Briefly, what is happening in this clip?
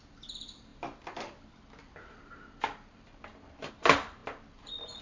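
Coloured pencils and drawing things being handled on the desk: a series of light clicks and taps.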